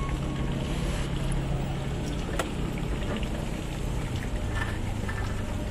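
A steady low mechanical rumble with a low hum, which drops slightly in pitch about halfway through, and one sharp click a little under two and a half seconds in.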